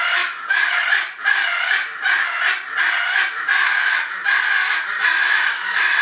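Hyacinth macaw calling over and over with loud, harsh squawks, about three calls every two seconds.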